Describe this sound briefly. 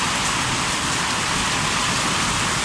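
Rain falling steadily during a thunderstorm, an even hiss with no break.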